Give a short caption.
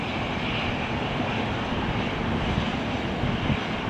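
Southwest Airlines Boeing 737's jet engines on landing approach, passing low overhead.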